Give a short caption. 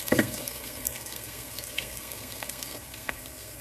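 Battered cauliflower florets frying in hot oil in a pan: a steady sizzle with small crackles.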